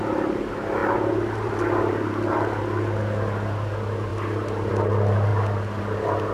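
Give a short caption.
A steady low engine-like drone, swelling and easing a little, with a few faint sharp clicks over it.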